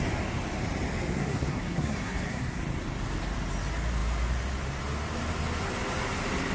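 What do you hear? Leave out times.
Street traffic with heavy trucks driving past close by.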